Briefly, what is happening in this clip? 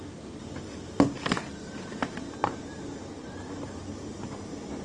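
Wooden ice-cream stick stirring glue slime in a clear plastic tub: irregular sharp clicks and taps as the stick knocks against the tub.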